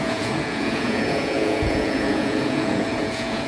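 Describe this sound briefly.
Shark upright vacuum cleaner running steadily while being pushed over a new woven rug, its motor whine and brushroll hiss holding an even pitch and level throughout.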